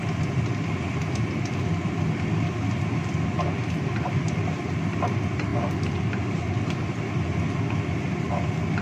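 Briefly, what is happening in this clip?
Sliced shallots sizzling and crackling in hot oil in a wok, with a wooden spatula stirring and scraping the pan.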